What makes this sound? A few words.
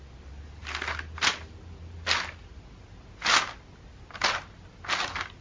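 paper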